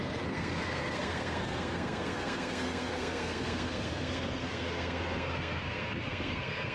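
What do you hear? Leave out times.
Airbus A321 jet airliner's twin turbofan engines on landing approach.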